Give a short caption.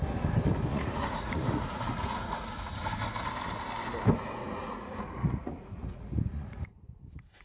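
A car pulling away fast across gravel, its tyres spinning and throwing up gravel, with a rough, noisy rumble.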